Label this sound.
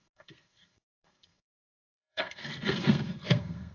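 sliding door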